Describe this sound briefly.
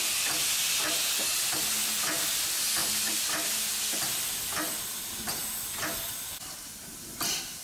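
DR class 50 steam locomotive blowing steam from its open cylinder drain cocks as it moves slowly: a loud, steady hiss over a low hum.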